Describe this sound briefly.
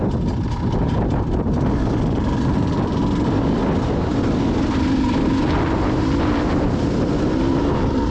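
2016 KTM 200 EXC two-stroke trail bike engine running while riding, heard from on the bike, its pitch rising and falling with the throttle.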